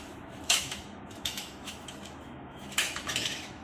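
Alloy-steel gas saver burner stands being handled, metal clinking and knocking against metal: one sharp clink about a second in, a couple of lighter ones, and a short run of clinks near the end.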